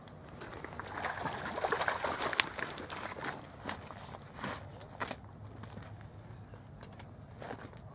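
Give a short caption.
Water splashing and sloshing at the shallow river edge as a hooked pink salmon (humpy) is played in close to shore.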